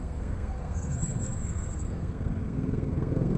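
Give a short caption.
Road traffic: motor vehicle engines running steadily around the rider.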